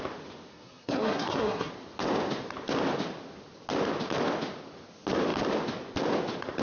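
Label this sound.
fireworks cake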